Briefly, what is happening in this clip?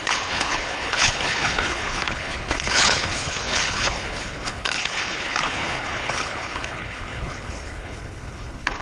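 Ice hockey skate blades scraping on the ice.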